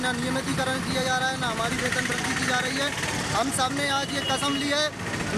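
Mostly speech: a man talking in Hindi into a microphone, over a steady background of outdoor noise.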